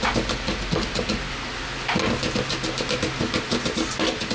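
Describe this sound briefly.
Cleaver mincing garlic on a plastic cutting board: a fast run of light taps of the blade on the board, with a few harder knocks.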